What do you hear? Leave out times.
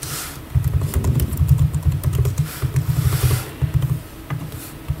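Typing on a computer keyboard.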